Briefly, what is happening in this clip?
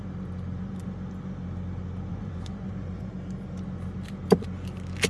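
Steady low hum of a car's engine idling, heard from inside the cabin.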